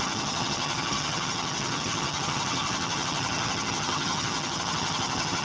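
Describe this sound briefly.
Two-wheel power tiller's single-cylinder diesel engine running steadily under load with a rapid, even firing beat as it tills a wet rice paddy.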